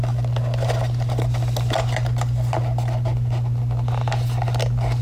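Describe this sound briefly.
Cardboard and paper packaging of a small watch box being handled and pressed into place: scattered rustles and light clicks, a few sharper snaps.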